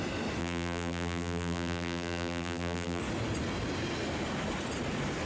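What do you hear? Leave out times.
Steel wheels of a long train of loaded flatcars rolling past on the rails: a loud, steady, unbroken rolling noise.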